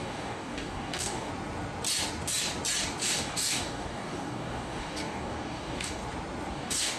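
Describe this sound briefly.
Hand ratchet clicking as it is swung back between turns, breaking loose the Allen bolts of a motorcycle cam chest cover.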